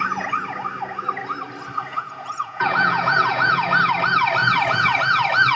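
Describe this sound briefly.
Police car sirens, several at once.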